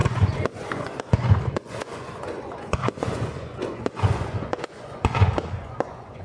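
Fireworks display: aerial shells bursting overhead in quick succession, with deep booms about once a second and sharp cracks and crackling between them.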